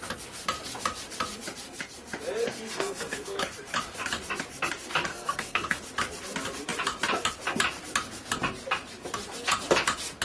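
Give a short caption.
Wood being rasped by hand, a coarse rasp scraping over a carving in rapid repeated strokes.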